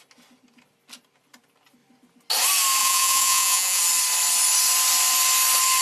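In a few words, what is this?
table saw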